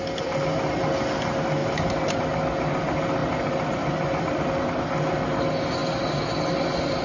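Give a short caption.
Vertical milling machine running slowly in back gear, power-tapping a spark plug thread through a floating tap holder.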